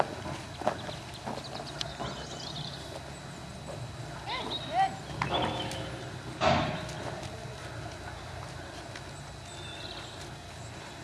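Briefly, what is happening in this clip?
Horse's hoofbeats: scattered, irregular knocks and thuds.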